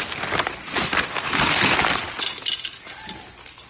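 Mail packaging being torn and handled: a dense run of crinkling, rustling and light clinks that dies down after about two and a half seconds.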